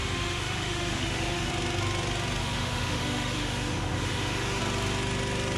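Petrol-engined balloon inflator fan running steadily at speed, blowing cold air into a hot air balloon envelope during cold inflation.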